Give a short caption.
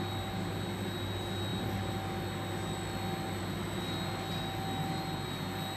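Tablet and capsule inspection machine and its attached dust extraction unit running steadily: a constant low hum with a thin high whine over a blower-like rush of air.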